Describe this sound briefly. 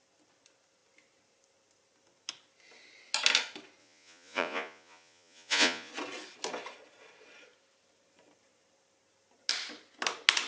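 Irregular clicks, taps and short scrapes of plastic and metal as an Alcatel 3C smartphone is handled and pried apart with a blade, some coming in quick clusters. A faint steady hum runs underneath.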